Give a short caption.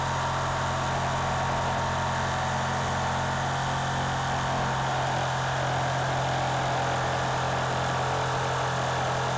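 Handheld electric power tool's motor running continuously and loudly, close by.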